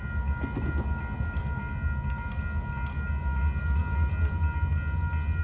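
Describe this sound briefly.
A railroad grade-crossing warning bell switches on abruptly and rings steadily over the low rumble of an approaching train.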